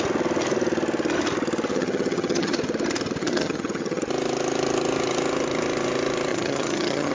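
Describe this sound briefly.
Coleman B200R mini bike's small single-cylinder four-stroke engine, fitted with a header pipe, running and revving as the bike is ridden, its pitch rising and falling.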